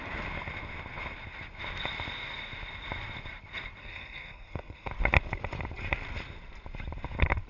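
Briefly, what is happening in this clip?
Water sloshing and lapping against a small sailing dinghy's hull.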